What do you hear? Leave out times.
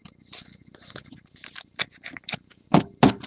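A trading card and a rigid plastic top loader being handled, with short rustles, scrapes and small clicks as the card is slid into the holder.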